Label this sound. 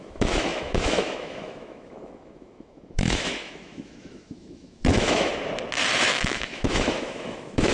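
fireworks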